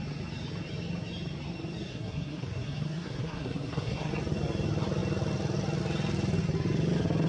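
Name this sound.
vehicle engine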